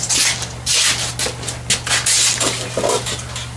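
Rustling and shuffling of a person moving right up against the microphone: several short bursts of cloth-like rustle with a few soft knocks, over a faint steady low hum.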